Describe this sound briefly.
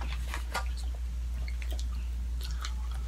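Close chewing and crunching of fried food.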